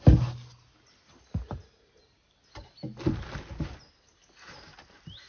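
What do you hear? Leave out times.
A few heavy thuds of logs being set down.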